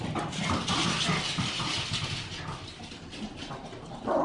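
A small dog scampering across a hard laminate floor with a toy, with a busy clatter of quick clicks from its claws. Near the end come louder barks.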